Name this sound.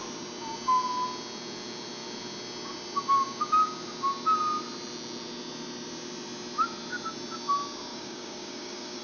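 whistling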